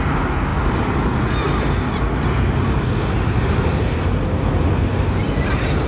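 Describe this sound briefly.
Gulls calling now and then in short, high cries over a steady hum of road traffic.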